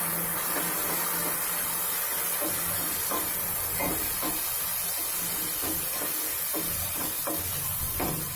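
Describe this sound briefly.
Chopped tomatoes sizzling in hot oil with frying onions in a kadhai: a steady hiss that slowly fades.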